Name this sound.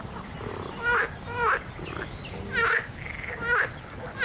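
frog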